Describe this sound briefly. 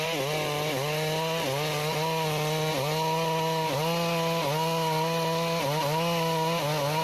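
Petrol chainsaw running at high revs as it cuts into a wooden block. Its pitch sags and recovers over and over as the chain bites into the wood and eases off.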